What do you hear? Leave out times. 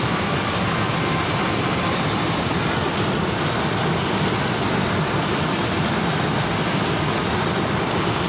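Stream water rushing and splashing as it cascades over rock ledges, a steady, even rush.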